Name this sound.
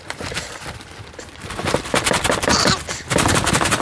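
plastic bag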